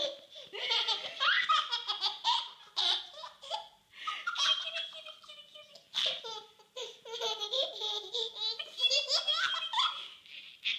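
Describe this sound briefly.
Baby laughing hard while being tickled, in repeated bursts of belly laughs and giggles with short pauses between.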